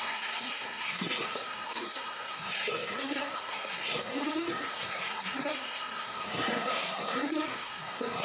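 Water running steadily from a bathroom sink tap, with irregular splashing as soap lather is rinsed off a face by hand. A faint steady whistle sits over the running water.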